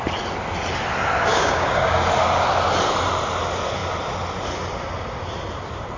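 A motor vehicle driving past on the road, its engine and tyre noise swelling about a second in and fading away over the next few seconds.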